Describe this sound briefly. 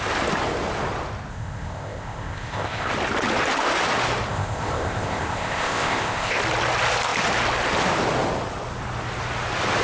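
Surf breaking on a rocky shore.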